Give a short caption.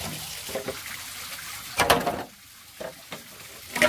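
Bamboo poles being handled and struck with a knife, a run of sharp wooden knocks and clatters over a steady hiss.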